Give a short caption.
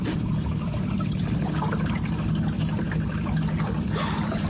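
Small boat motor running steadily, pushing the jon boat along.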